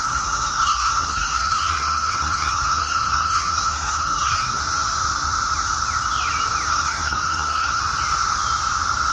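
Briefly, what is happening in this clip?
A chorus of periodical cicadas singing: a steady, unbroken drone held at one pitch, with no rise or fall in level.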